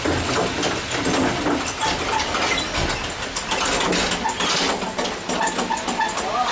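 Metal shelving cart on casters rattling and clattering as an automated guided vehicle carries it across the floor and over the elevator threshold, with irregular knocks and short high chirps here and there.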